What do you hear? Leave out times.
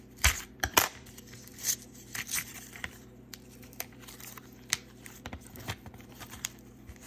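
A coin-cell battery blister pack being opened: paper backing tearing and plastic crinkling, with irregular sharp clicks, crackles and scrapes.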